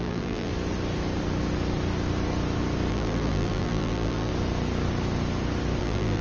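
Steady hiss with a faint low hum and no distinct events: the background noise of an old analogue recording.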